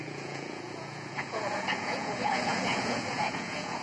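Indistinct talking over a low steady hum, the voices coming in after about a second and a half.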